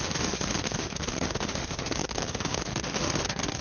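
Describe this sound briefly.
Wind rushing over a helmet-mounted microphone, with the 2019 Suzuki V-Strom 650's V-twin engine running underneath at a steady road cruise.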